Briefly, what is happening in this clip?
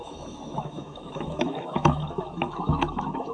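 Underwater sound of a scuba diver's exhaled bubbles gurgling.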